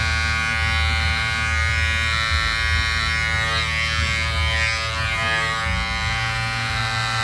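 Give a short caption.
Cordless electric hair clippers running with a steady buzz while trimming a beard.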